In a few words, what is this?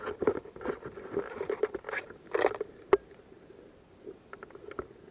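vegetation rustling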